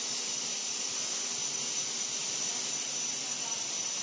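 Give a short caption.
Compressed-air plaster spray gun of a Wagner PC 830 plaster sprayer hissing steadily as it blows plaster onto a ceiling. A thin high whistle runs through the hiss, with a faint hum underneath.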